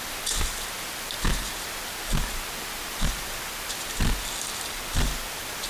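Footsteps of a person walking along a trail strewn with dry fallen leaves and loose rocks: a dull thud with a short crunch of leaves about once a second, seven steps in all, with faint rustling between.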